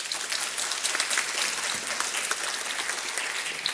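Audience applauding, many hands clapping at once in a dense, steady patter.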